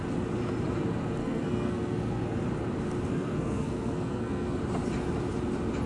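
Steady hum and rumble of an electric train standing at the station, with two constant hum tones over a low drone and no sudden events.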